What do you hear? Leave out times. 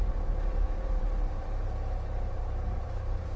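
Skoda Octavia's 1.9 TDI four-cylinder turbodiesel running steadily as the car drives slowly, with a strong low rumble.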